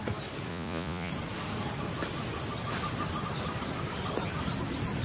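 Bush ambience with a steady high-pitched insect drone.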